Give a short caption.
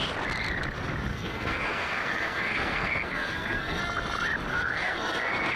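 Heavy wind buffeting the microphone, with the distant whine of an electric SAB Goblin 770 Competition RC helicopter rising and falling in pitch as it flies.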